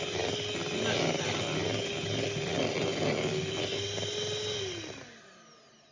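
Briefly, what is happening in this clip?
Electric hand mixer beating butter icing in a bowl, a steady motor whine.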